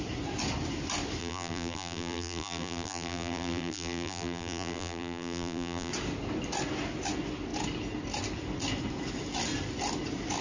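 Large tailoring scissors snipping through cotton cloth: a run of sharp snips, about two a second, starting about half a second in.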